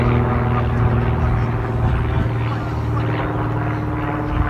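A steady engine drone holding one pitch, easing off slightly toward the end.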